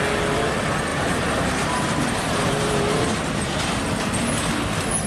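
Traffic noise from a road as a Hino car-carrier truck loaded with pickup trucks drives past: a steady rushing rumble of engine and tyres.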